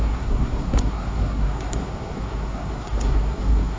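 Computer mouse clicking a few times, once at the start, once about a second in, then two quick double clicks, over a steady low hum.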